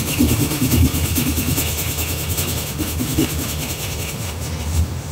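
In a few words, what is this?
colouring pencil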